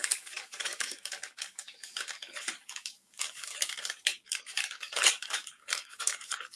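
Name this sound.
plastic packaging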